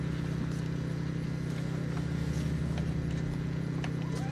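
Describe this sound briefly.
Hoofbeats of a pair of carriage horses trotting on grass, under a steady low hum.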